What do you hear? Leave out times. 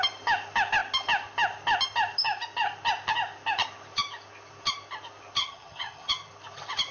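American coots calling.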